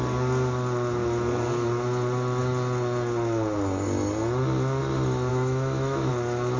Soundscapes > Other
Vài Cưa Máy - Chain Saw
Chain saws and workers. Record use iPhone 7 Plus smart phone 2025.08.04 15:24
wood, cut, chain-saw, saw